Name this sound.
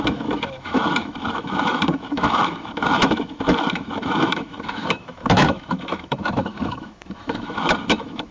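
sewer camera cable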